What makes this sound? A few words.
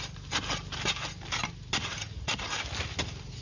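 digging spade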